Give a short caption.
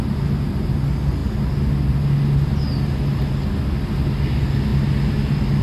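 Steady low rumble of city traffic.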